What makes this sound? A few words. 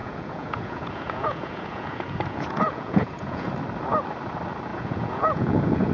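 goose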